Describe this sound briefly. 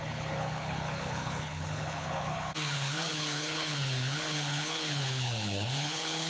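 Chainsaw running at high speed.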